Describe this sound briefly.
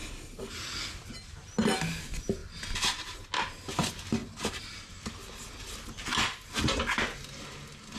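Steel tyre levers clinking and knocking against each other and the wheel while a motorcycle tyre's bead is levered off its rim by hand. The clatter is irregular.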